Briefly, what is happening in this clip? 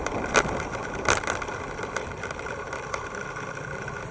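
Riding noise from an electric bike on rough city pavement: a steady rumble of tyres, road vibration and wind, heard through a bike-mounted camera.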